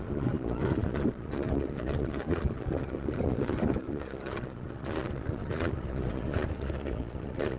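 Wind buffeting the microphone over a low steady engine hum, with scattered light clicks and knocks.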